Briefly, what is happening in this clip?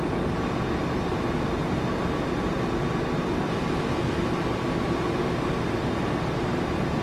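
Double-deck passenger train rolling slowly away over the station tracks.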